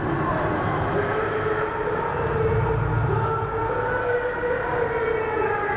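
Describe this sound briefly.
Loud echoing arena din, with a long, drawn-out voice wavering in pitch over it.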